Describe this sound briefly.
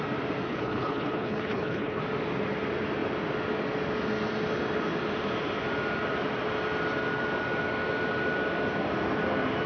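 SpiceJet Boeing 737 jet engines at takeoff thrust.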